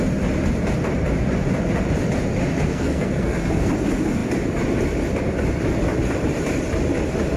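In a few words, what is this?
freight train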